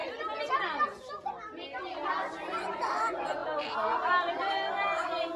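A crowd of children's voices chattering over one another, with steadier, drawn-out voices from about halfway.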